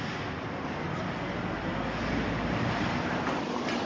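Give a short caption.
Outdoor city street ambience.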